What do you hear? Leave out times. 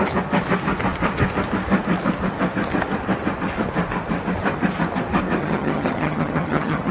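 Class 37/9 diesel-electric locomotive 37901, fitted with a Mirrlees MB275T engine, running as it moves slowly past. The engine gives a steady low hum with an even, rhythmic beat.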